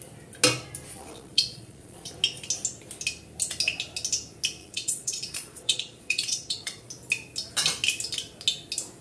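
Spatula knocking against a metal kadai about half a second in and again near the end, while the oil heating in the pan gives off a quickening run of small, sharp crackles and ticks.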